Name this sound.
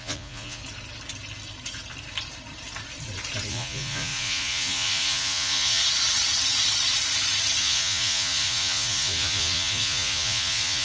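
frying meat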